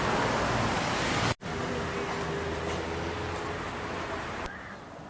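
Outdoor street ambience with traffic noise, broken by abrupt cuts every couple of seconds; each stretch starts loud and fades away.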